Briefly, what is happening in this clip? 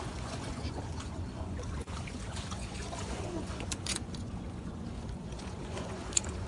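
Harbour water lapping and sloshing among the rocks of a stone seawall, with wind on the microphone.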